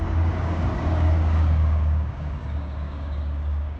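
Street traffic: a motor vehicle's engine rumbling close by, with road noise that swells about a second in and eases off after the midpoint.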